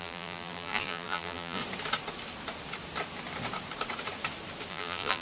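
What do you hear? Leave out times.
A small furry pet digging and scratching in a tray of sand: irregular light scratches and ticks of sand grains over a steady hiss.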